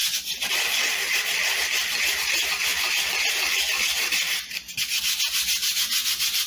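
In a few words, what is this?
hand tool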